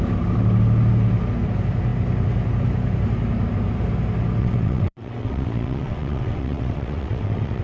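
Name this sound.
engine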